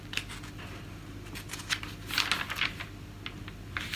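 Paper rustling as magazine pages are turned and handled, in several short bursts, strongest a little past the middle and near the end.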